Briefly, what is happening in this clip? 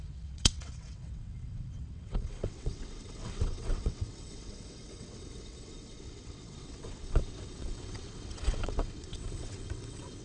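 Wood fire burning in a stainless-steel wood gasification backpacking stove.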